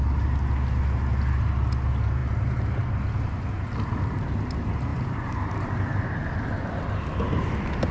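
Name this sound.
wind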